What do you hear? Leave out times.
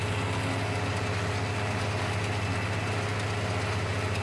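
Tractor engine running steadily under load, driving a PTO-powered Papec one-row forage chopper cutting standing corn and blowing chopped silage into a wagon: a constant low engine drone with machine clatter and whir on top.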